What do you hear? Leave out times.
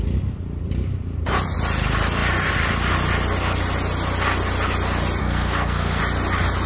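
Pressure washer spraying a high-pressure jet of water onto plastic car interior trim and a mat to wash off spilled paint, a steady hiss of spray with a steady hum underneath.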